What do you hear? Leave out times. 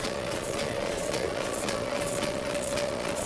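1904 Sulzer tandem-compound steam engine running steadily.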